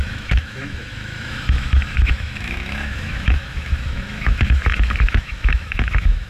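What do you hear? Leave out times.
Loose snap-in GoPro mount rattling and knocking on an ATV riding over rough gravel.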